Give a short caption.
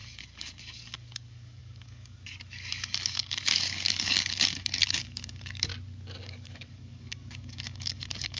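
Clear plastic bag of toy building bricks crinkling and rustling as it is handled and opened, with the loose plastic bricks clicking and rattling against each other inside. A low steady hum runs underneath.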